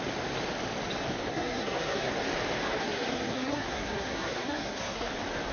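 Steady wash of sea waves and wind along a rocky shore, an even, unbroken rushing noise.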